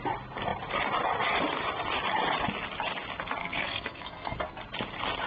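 Unboxing handling noise: a cardboard phone box being opened and a phone lifted out in its clear plastic wrap, with irregular rustling, crinkling and small clicks, busiest in the first few seconds.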